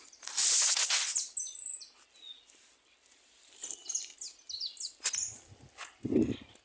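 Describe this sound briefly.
Birds chirping in short, high calls.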